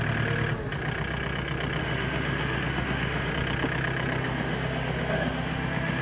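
John Deere compact tractor's diesel engine running steadily, its note changing about half a second in.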